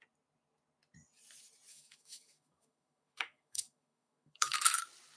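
Light handling sounds on a tabletop game: a few small clicks and taps, then a brief rustle near the end as the cards on the board are moved.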